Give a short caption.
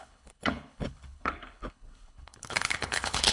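Tarot deck being riffle-shuffled on a wooden tabletop.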